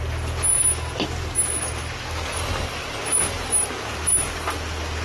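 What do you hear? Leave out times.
Jeep Wrangler JK's engine running low and steady as it crawls slowly over rocks in low gear, with a few sharp knocks and crunches from rock under the tyres.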